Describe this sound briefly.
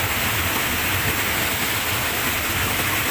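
Small waterfall pouring over a rock lip and crashing into a shallow rock pool: a loud, steady rush of churning white water.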